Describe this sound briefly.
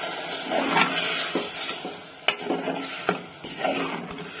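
Vegetables and masala powder sizzling in oil in an aluminium pressure-cooker pot while a steel ladle stirs and scrapes them.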